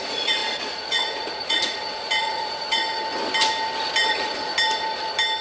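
Diesel locomotive bell ringing, about one and a half strokes a second, over a steady high squeal of train wheels on curved track as the GP40 approaches.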